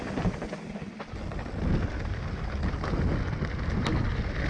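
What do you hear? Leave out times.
Mountain bike ridden down a dry, rocky dirt trail: tyres crunching over gravel and stones, with many short rattles and knocks from the bike over bumps.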